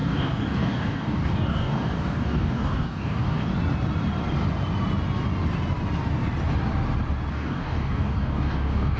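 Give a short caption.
Ride inside a 2002 Gillig Advantage transit bus with a Cummins ISC diesel and Voith 864.3E transmission.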